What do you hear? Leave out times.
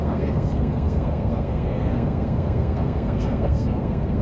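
Steady drone of a coach travelling at motorway speed, heard from inside the passenger cabin: engine and tyre noise at an even level.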